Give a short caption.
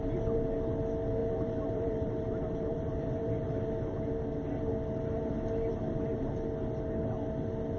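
Road sweeper driving along, its engine and machinery running with a steady low drone and a constant whine of two held tones.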